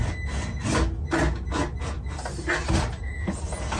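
Mini-scale RC crawler truck crawling over the course, its tyres and chassis scraping and knocking against the obstacles in several irregular knocks over a low steady running noise.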